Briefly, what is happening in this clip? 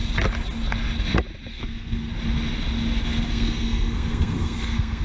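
Motorboat running at speed, a loud steady rumble of engine, water and wind.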